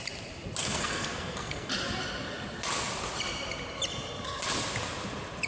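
Badminton rally in a sports hall: three sharp racket hits on the shuttlecock, about two seconds apart, with short high squeaks of court shoes on the floor between them.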